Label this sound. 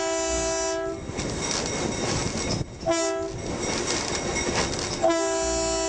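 train horn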